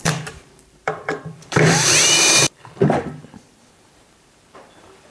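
Cordless drill/driver runs once for about a second, spinning up with a rising whine as it backs a screw out of a battery case lid. A few light clicks and knocks of handling come before and after it.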